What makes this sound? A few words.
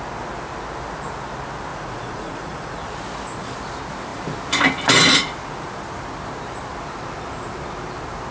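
knock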